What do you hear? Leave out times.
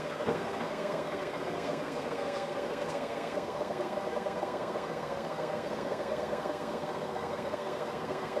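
CNC machine running while its LaserShoe II laser attachment engraves plywood.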